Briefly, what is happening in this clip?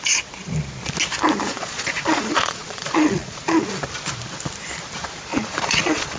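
Cavalier King Charles Spaniel puppies play-fighting.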